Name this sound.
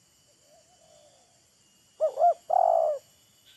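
dove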